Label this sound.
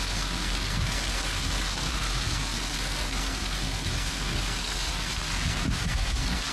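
fire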